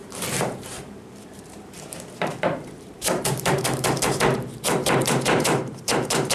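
Chef's knife cutting cabbage into thin shreds on a plastic cutting board. It starts with a few separate cuts, then about three seconds in it becomes a fast, even run of knife strikes against the board.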